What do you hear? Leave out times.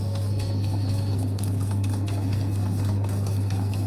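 A fork stirring tahini sauce in a stainless steel bowl, making many quick light clicks of metal on metal, over a loud steady low machine hum.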